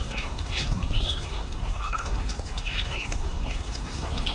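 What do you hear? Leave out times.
Bulbuls calling around a bush pond.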